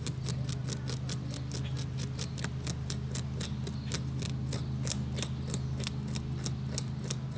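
Rock bass being scaled on wooden boards with the rim of a clear plastic container: rapid scraping strokes, about five a second, as the scales flick off. A steady low hum runs underneath.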